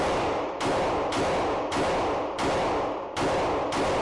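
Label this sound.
pistol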